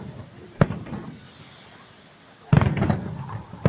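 Aerial firework shells bursting. There is a sharp bang about a second in, then a louder cluster of bangs with a rumbling echo a little before three seconds, and another single sharp bang near the end.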